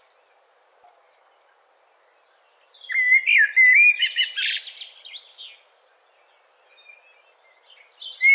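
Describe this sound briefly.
A songbird singing.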